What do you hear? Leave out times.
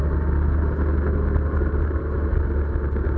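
Side-by-side UTV engine running under way, heard from on board. A steady low rumble sits under an engine note that slowly rises and falls with the throttle.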